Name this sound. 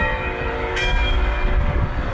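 church bell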